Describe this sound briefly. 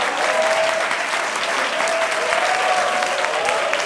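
Audience applauding in dense, steady clapping, with voices cheering over it.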